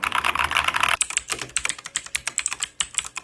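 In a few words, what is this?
mechanical keyboard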